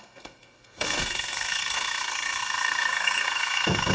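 Electric bell ringing steadily for about four seconds. It starts abruptly about a second in and cuts off suddenly, with a couple of low thumps near its start and end.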